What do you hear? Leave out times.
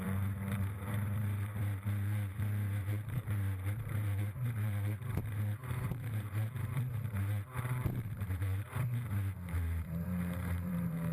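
Jet ski engine running at speed across open water, its pitch wavering with the throttle.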